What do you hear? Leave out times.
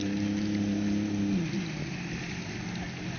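Watercraft engine running at a steady pitch.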